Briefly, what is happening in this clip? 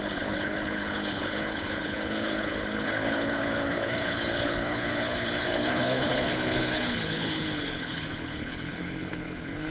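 Off-road motorcycle engine being ridden.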